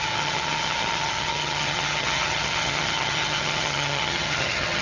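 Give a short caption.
The 20 HP Onan twin-cylinder engine of a 1986 Craftsman III lawn tractor is running on sprayed Berryman's cleaner, with its fuel system disconnected.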